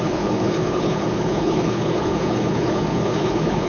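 Steady room hum with a few held low tones and a faint higher tone, even throughout: room tone.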